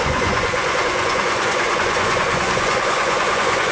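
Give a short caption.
Electric starter cranking a rebuilt Briggs & Stratton Intek I/C 20 HP V-twin without it firing, turning it over to push oil through the engine.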